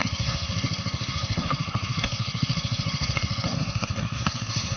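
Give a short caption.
Small off-road vehicle engine running.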